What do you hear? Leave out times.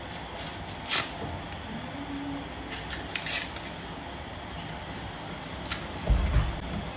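Knife cutting through crisp vegetables.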